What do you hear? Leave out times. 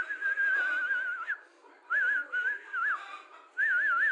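Rajapalayam puppies whining and yelping among rapid sharp clicks.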